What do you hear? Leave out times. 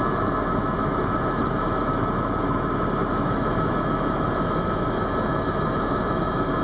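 Steady in-cabin noise of a Eurocopter EC130 Ecostar tour helicopter in cruise flight: the engine and rotor drone at an even level, with a constant high whine over it.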